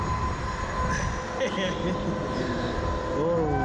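Wind rushing over the microphone of a camera mounted on a SlingShot reverse-bungee ride capsule hanging high in the air, a steady low rush with a faint steady whine under it. A brief vocal sound from a rider near the end.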